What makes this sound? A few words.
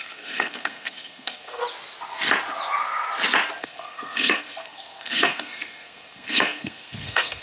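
knife chopping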